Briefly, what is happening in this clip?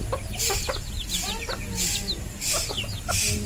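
A small flock of chickens clucking softly as they feed, with thin peeping from chicks.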